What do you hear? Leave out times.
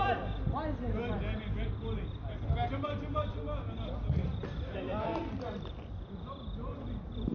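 Soccer ball being kicked and struck during five-a-side play on artificial turf.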